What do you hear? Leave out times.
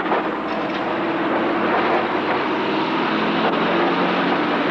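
Street traffic: a W2-class tram rolling away and motor cars passing, a continuous mix of engine and motor hum with tyre and road noise.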